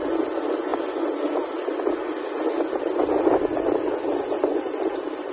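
Steady rushing wind and riding noise on a motorcycle rider's microphone while cruising along a road, with a few faint ticks and no clear engine note.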